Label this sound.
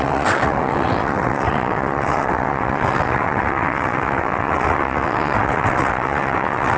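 footsteps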